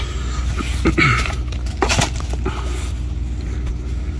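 Hands handling a plastic phone case and phone: a sharp click just after the start, then a few lighter clicks and taps over the next two seconds as they are picked up and set down, over a low steady hum.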